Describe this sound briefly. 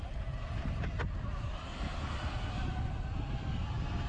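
Wind buffeting the microphone of a moving rider, over the faint whine of a Sur-Ron electric dirt bike's motor that slowly rises and falls in pitch with speed.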